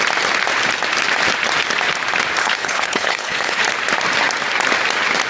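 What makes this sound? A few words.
applause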